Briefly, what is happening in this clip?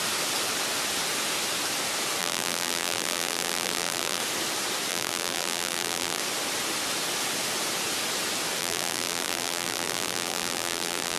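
Steady rain falling, a constant even hiss that does not swell or fade.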